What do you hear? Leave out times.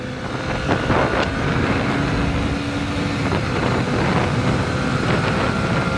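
Single-cylinder 150cc Yamaha motorcycle engine running while riding at an easy cruising pace, its pitch rising and falling with the throttle. Wind buffets the helmet-camera microphone throughout.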